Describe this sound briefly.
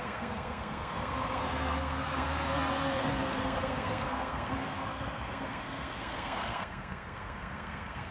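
Highway traffic going by: heavy diesel trucks and cars pass one after another, each swelling and fading with engine drone and tyre noise.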